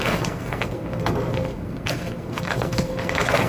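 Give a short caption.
Scattered light clicks and knocks of paper and spray cans being handled on a work table.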